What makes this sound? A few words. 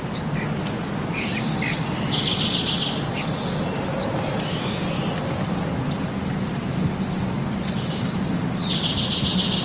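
bird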